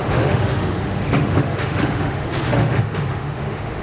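Low rumble of a heavy road vehicle going past, swelling for a few seconds and then easing off, with several sharp clicks in between.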